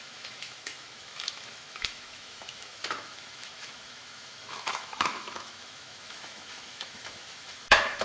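Fried rice with leftover seasoned chicken sizzling faintly in a frying pan on a portable gas stove, with scattered light clicks. About seven and a half seconds in, a wooden spatula starts stirring and scraping in the pan with loud, quick knocks.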